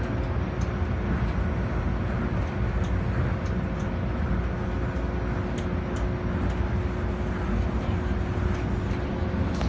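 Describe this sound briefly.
Rubber-tyred Tokyo Monorail car in motion, heard from inside the car: steady running noise with a low rumble and a constant hum.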